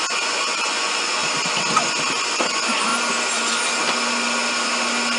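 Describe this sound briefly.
Table saw running with a steady motor whine.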